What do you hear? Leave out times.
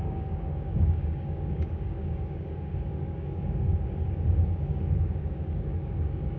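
Electric bus traction motor whining in the cabin over a steady low road rumble.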